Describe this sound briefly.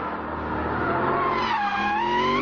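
Bentley Continental GT engine rising and falling in pitch as the car slides through corners, with its tyres squealing in wavering, pitched howls in two bouts.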